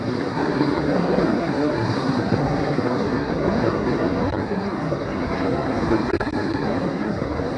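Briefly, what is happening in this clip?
Motorboat under way on choppy water.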